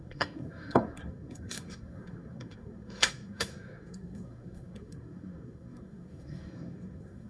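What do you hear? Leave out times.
Nail-stamping tools and a polish bottle handled on a desk: a few sharp clicks and taps.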